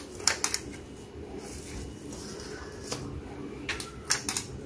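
Light clicks of a stainless-steel spring-release cookie scooper as its lever is squeezed to sweep the dough out: a pair just under a second in and a quick run of three about four seconds in.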